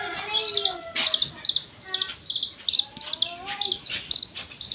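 A six-day-old chick peeping over and over in short, high chirps, often in quick pairs, a few every second.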